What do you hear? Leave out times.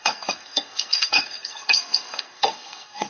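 Steel pipe wrench clanking and scraping on a rusted iron sump pump while the PVC discharge pipe's fitting is wrenched off the pump outlet: many sharp metallic clinks and knocks, some with short ringing, in uneven clusters.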